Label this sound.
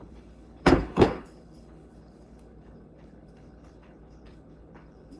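bowl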